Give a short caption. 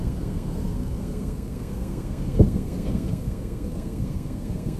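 Steady low rumble of a car's engine and tyres heard from inside the cabin while driving.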